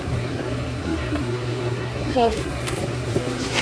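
Steady low hum of an idling vehicle engine, with a few light clicks and jingles near the end as a metal cinch buckle and leather strap are handled.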